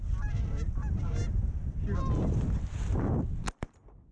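Canada goose honks and clucks repeating, then two shotgun shots fired close together near the end.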